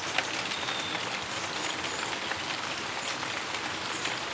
Soundscapes > Nature
Gewitter und Landregen - Steady Rain and Thunder
Once again a new recording of a steady rain with some nice thunder growling in the background. Recorded with a Zoom H2 essential.